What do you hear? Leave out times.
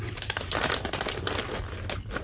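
A person chewing kettle-cooked potato chips with the mouth full.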